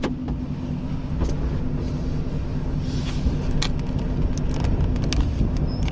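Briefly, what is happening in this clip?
A vehicle engine idling as a steady low hum.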